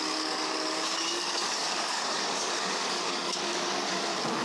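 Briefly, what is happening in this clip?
Skid-steer loader's engine running loudly, its pitch rising and falling in steps as the machine works.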